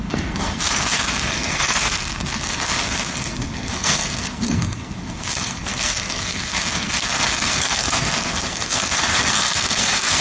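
Tissue paper and cotton twill fabric rustling and crinkling in irregular surges as hands lift folded boxer shorts from a box and pull the tissue paper out from between them. The crinkling is loudest in the last two seconds.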